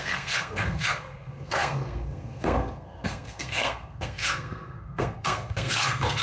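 Irregular scrapes, rubs and knocks of hands working in rubble and handling plastic electrical conduit on a concrete floor, with one sharp knock about two and a half seconds in.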